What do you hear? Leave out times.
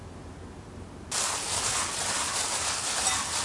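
A hand in a disposable plastic glove mixing raw chicken pieces with their seasoning in a glass bowl: a steady, crackly squish and rustle of glove and wet meat.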